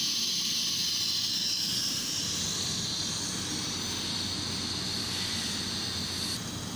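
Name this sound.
welding arc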